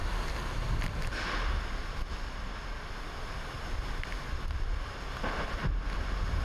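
Super-typhoon wind blowing hard with wind-driven rain, buffeting the microphone with a deep rumble, as the eyewall moves away. A few short sharp knocks sound through it.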